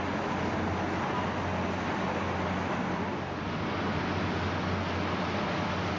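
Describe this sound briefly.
Steady low engine hum of a boat under way, with an even rush of wind and churning wake water.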